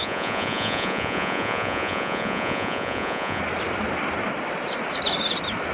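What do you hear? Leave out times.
Bald eagle chick chirping in short, high calls scattered throughout as it is fed, over a steady background hiss.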